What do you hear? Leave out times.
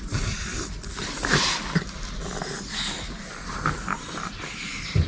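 A white cat breathing and snuffling while being stroked.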